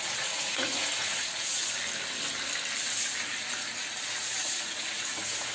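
Masala-coated sailfish pieces frying in hot oil in a non-stick pan: a steady, dense sizzle with one sharp click about a second in.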